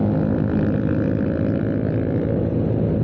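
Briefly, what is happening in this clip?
Motorcycle engine running at road speed, heard from the rider's own bike over wind and road noise, its pitch shifting a little now and then.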